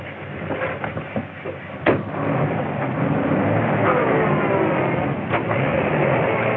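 A sharp click about one and a half seconds in, then a vintage open touring car's engine running and pulling away, over old film-soundtrack hiss. The engine sound cuts off suddenly near the end.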